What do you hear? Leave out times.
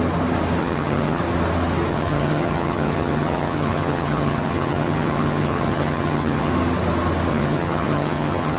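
Tobacco-processing machinery running steadily: a continuous mechanical noise with a constant low hum underneath.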